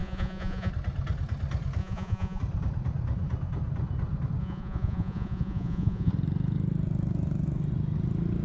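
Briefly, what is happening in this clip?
Heavy road traffic in a jam: a loaded goods truck's diesel engine running close by.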